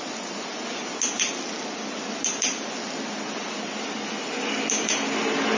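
Three pairs of sharp clicks, the two clicks in each pair a fraction of a second apart, over a faint hiss. A low hum grows louder near the end.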